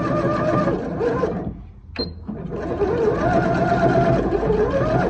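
Janome 1050DC computerized sewing machine sewing a straight stitch through fabric: the motor whirs and the needle stitches rapidly. It runs in two stretches, with a brief stop and a sharp click between them about two seconds in. It stops shortly before the end.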